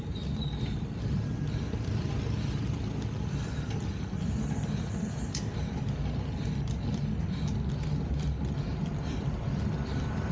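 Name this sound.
road traffic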